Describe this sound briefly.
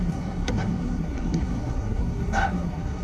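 Light metallic clicks as the cable terminal nuts on a power inverter are snugged down by hand and wrench, over a steady low rumble.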